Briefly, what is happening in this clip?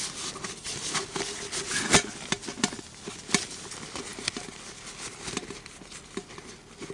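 Nylon stuff sacks rustling and crinkling, with light clicks and clinks from a camping cook pot being handled.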